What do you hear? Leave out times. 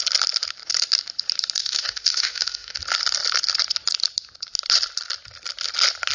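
Foil wrapper of a hockey trading-card pack crinkling and tearing as it is handled and ripped open: a dense run of small crackles that goes on almost without a break.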